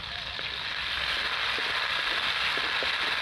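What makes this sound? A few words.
frying food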